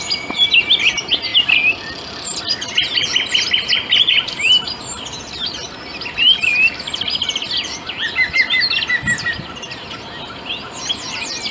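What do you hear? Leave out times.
Woodland songbirds singing.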